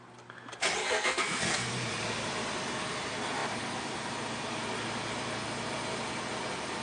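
Jeep TJ engine heard from inside the cab, starting up about half a second in with a brief flare of revs, then settling into a steady idle.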